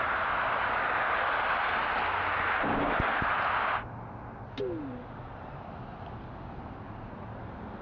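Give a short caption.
Roadside traffic noise, a steady hiss of passing cars.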